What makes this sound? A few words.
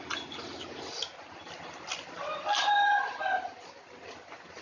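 rooster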